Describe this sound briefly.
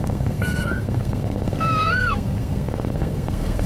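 Newborn British Shorthair kittens mewing.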